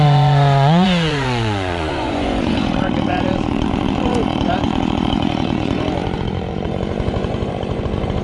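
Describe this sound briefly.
Gas chainsaw cutting a log into firewood rounds.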